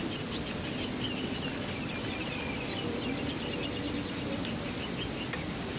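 Small birds chirping faintly in quick, high twitters over a low steady background noise, with one sharp click about five seconds in.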